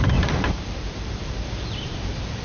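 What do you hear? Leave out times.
Blasts of M72 light anti-tank rocket fire.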